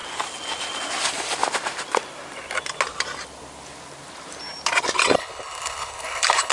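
Light metal clinks and knocks from a Trangia 27 spirit stove and its aluminium frying pan as the pan is lifted off and the simmer ring is taken off the burner. The sound is a scatter of separate clicks, with a small cluster about four and a half seconds in and the loudest pair of clanks near the end.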